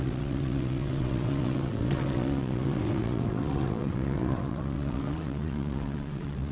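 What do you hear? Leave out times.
Center console motorboat's engine running under throttle.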